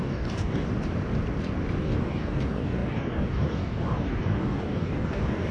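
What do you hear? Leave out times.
Wind buffeting the microphone over a steady wash of ocean surf, with a few faint clicks.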